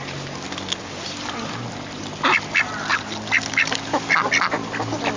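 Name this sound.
duck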